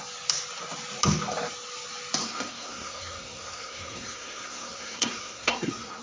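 Phone handling noise: several scattered knocks and taps, most in the first three seconds and again near the end, over a faint steady hum.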